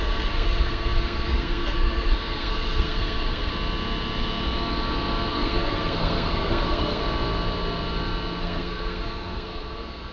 坂里水庫, Beigan Township - Next to the reservoir
In the mountains, Next to the reservoir, Noise from power plants